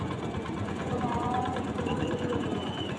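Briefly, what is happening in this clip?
A boat's engine running close by with a rapid chugging, mixed with a large crowd shouting and a few voices calling out above it.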